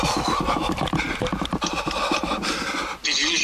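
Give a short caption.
A man breathing hard and fast close to the microphone.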